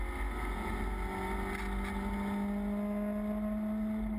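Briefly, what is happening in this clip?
Race car engine heard from inside the cockpit under hard driving, its pitch climbing on the throttle and dropping back several times.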